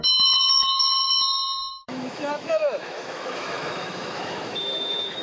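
A small bell trilling rapidly for about two seconds, then cutting off sharply. Busy street noise with voices follows, and a brief high steady tone sounds about five seconds in.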